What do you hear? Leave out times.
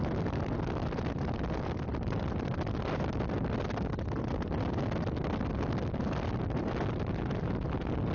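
Wind buffeting the microphone on a boat deck, with a few small clicks. After a cut, a bass boat running across open water: a loud, steady rush of wind and water.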